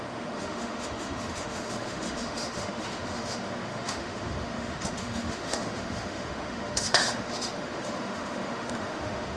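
Steel knife blade tapping and scraping against a stainless-steel bowl as fruit is cut, in a run of small light clicks, with one sharper metallic clink about six and a half seconds in.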